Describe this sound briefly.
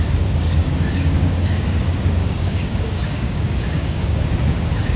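Outdoor ambience: birds chirping here and there over a steady low rumble.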